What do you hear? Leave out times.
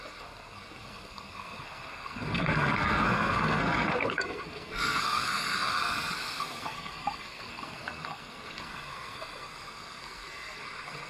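Scuba diver breathing through a regulator underwater: a hiss as each breath is drawn through the demand valve.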